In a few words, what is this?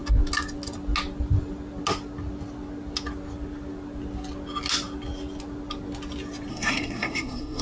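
Allen key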